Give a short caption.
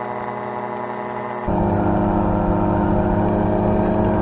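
Rotax 503 two-cylinder two-stroke engine and pusher propeller of an autogyro running steadily at cruise power in flight.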